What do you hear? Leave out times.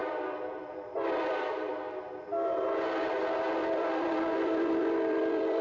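Nathan K5LA five-chime locomotive air horn sounding the grade-crossing pattern: two long blasts, a short one and a long one, each a loud chord of several notes. The last blast stops sharply and its echo fades away.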